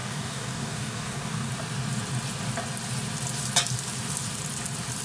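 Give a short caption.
Sliced onion and ginger sizzling in a little hot oil in a stainless steel saucepan.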